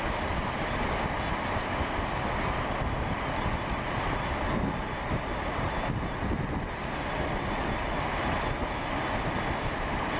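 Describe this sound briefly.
Steady rush of wind over the microphone at downhill longboarding speed, mixed with the rolling noise of skateboard wheels on asphalt.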